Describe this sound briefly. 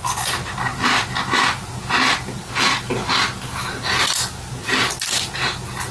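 A man chewing a dry, crunchy packaged cookie with his mouth closed.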